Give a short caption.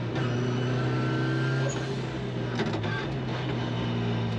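Turbocharged 1.8-litre four-cylinder engine of a Mazda MX-5 track car heard from inside the cabin on a lap, its note climbing and dropping repeatedly as the driver works through the gears.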